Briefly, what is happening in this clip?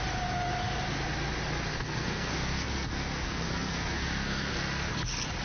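A go-kart engine heard from on board, running hard. Its pitch climbs steadily as the kart accelerates and drops back as it slows for corners, over a constant low rumble.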